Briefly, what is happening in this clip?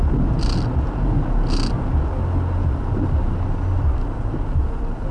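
Low, pulsing rumble of a car idling in slow traffic, heard from inside the cabin in heavy rain.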